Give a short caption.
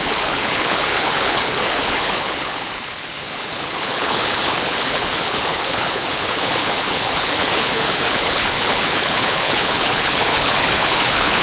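Rushing water of a woodland waterfall and its creek.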